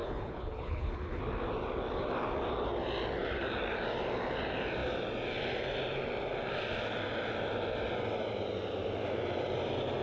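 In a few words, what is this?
model aircraft engine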